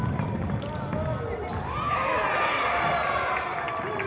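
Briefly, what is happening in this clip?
Basketball dribbled and bouncing on an indoor court during a youth game, with many separate bounces.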